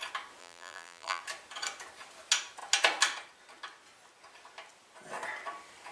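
Scattered metallic clicks and taps of hand tools and hardware against a Husqvarna riding mower's engine as a part is worked into place by hand, with a cluster of sharper clicks about halfway through.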